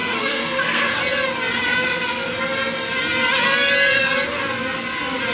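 Sharper Image DX-2 mini quadcopter's motors and propellers whining in flight, the pitch wavering up and down as the throttle changes.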